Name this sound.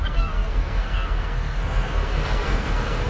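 ocean waves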